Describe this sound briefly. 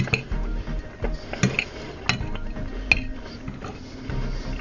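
Metal knife and fork clinking and scraping on a ceramic plate while a flaky puff-pastry roll is cut.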